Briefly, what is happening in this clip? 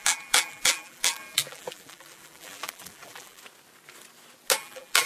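Upholstery staple gun firing staples through the recliner's outside arm panel into its wooden frame.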